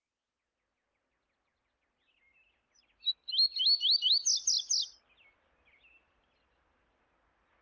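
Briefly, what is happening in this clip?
Double-collared seedeater (coleiro) singing.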